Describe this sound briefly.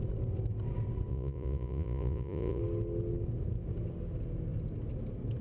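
Volkswagen Golf GTI Mk6's turbocharged 2.0-litre four-cylinder running at speed on a track lap, heard inside the cabin with steady road and tyre noise.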